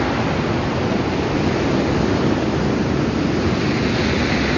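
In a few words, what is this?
ocean waves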